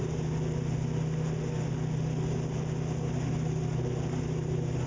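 Motorboat engine running at a steady speed, a constant low hum with no change in pitch.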